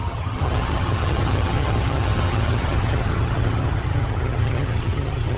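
Sea waves breaking and washing over a pebble and rock shore, with a swell of surf about half a second in, over a steady deep rumble.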